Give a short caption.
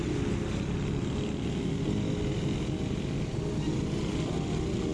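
Several Honda Win 100 motorcycles' small single-cylinder four-stroke engines running steadily as the bikes ride past at cruising speed.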